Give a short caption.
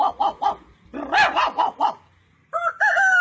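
A man imitating a chicken with his voice: bursts of fast clucking alternate with drawn-out rooster crows that rise and fall in pitch, repeated several times with short pauses.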